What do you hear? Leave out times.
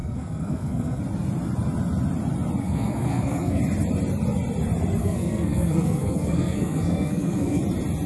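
Propane torch, fed by a hose from a propane tank, burning with a steady, loud rushing noise.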